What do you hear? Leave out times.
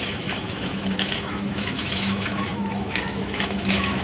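Small clear plastic packet crinkling and rustling in the fingers as it is worked open, in quiet, irregular crackles.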